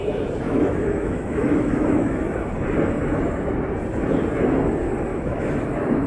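Steady low rumble of passing vehicles around a city junction under an elevated railway, swelling and easing irregularly.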